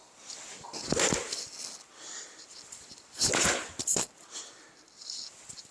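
A 6 iron swung on an indoor hitting mat: a quick whoosh and a loud crack as the club strikes the ball about three and a half seconds in, then a second sharp crack about half a second later. There are a couple of lighter knocks about a second in.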